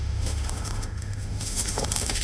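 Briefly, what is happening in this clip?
A shrink-wrapped cardboard retail box being opened one-handed: a few sharp clicks and taps of fingers and cardboard.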